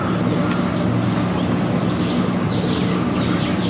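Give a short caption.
Rapid short, high-pitched chirping calls from small animals, each falling in pitch and coming in quick runs, over a steady low hum.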